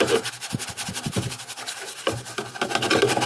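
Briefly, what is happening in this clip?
A bristle paintbrush scrubbing a telephone's housing and parts in soapy water: rapid scratchy rubbing strokes, louder in a few spells.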